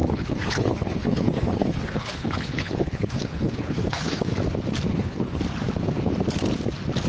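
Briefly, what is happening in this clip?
Steady wind buffeting the microphone over the sound of water against a small boat at sea.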